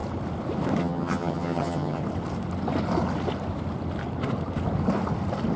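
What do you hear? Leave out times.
Wind buffeting the microphone over a steady wash of water, with a few brief louder gusts.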